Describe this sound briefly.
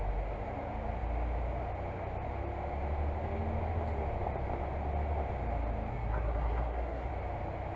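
Volvo Super Olympian double-decker bus heard from inside on the move: the diesel engine and drivetrain run under a steady road and tyre rumble.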